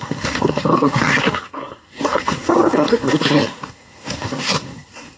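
A dog vocalising in a few separate bursts, growing fainter near the end.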